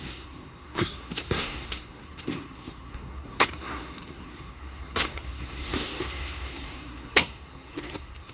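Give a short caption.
Oil-palm harvesting chisel (dodos) on a long pole jabbed into the frond bases and fruit-bunch stalk of an oil palm: about a dozen sharp chopping knocks at uneven intervals.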